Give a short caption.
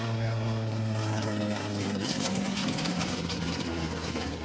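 TBM-3E Avenger's Wright R-2600 fourteen-cylinder radial engine and propeller in a fly-by, loud and steady.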